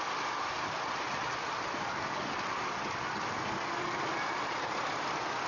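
Distant diesel locomotive running, faint and steady, with a faint low hum coming in about halfway through.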